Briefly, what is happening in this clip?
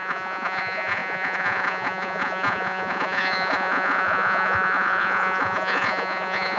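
Geese honking: several short calls scattered through, over a steady background din.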